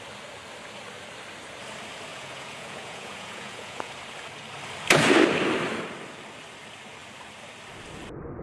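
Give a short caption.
Steady rush of creek water.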